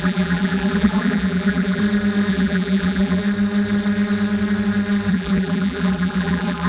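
DJI F450 quadcopter's brushless motors and propellers humming steadily in flight, heard close up from a camera mounted on the frame, with a fast wavering pulse. The pitch lifts slightly about a second in, then settles.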